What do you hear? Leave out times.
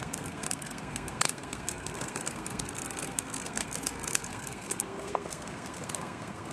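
Open wood fire crackling over a steady hiss.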